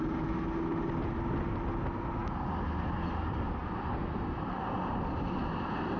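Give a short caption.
Car driving on a road.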